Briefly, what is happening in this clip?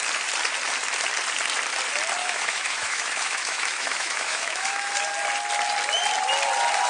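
Audience applauding, with scattered cheers.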